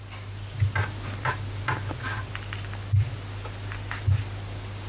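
A handful of faint, irregular light clicks from a crochet hook working a decrease stitch in yarn, over a steady low hum.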